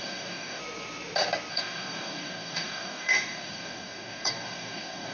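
Metal spoon clinking against the inside of a ceramic mug while stirring a drink: about six light, ringing clinks, the loudest about a second in.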